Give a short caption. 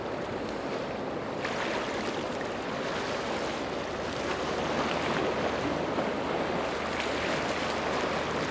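Surf and choppy water rushing, with wind on the microphone and the low, steady drone of boat engines underneath.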